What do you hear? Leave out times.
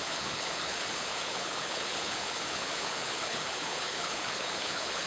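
Small two-tier waterfall pouring over stone steps and splashing into a foaming pool below: a steady, unbroken rush of water.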